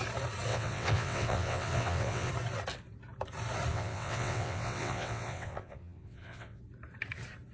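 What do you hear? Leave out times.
A hand-crank Inspiralizer spiralizer cutting a zucchini into noodles: steady rhythmic grinding and scraping of the crank and blade.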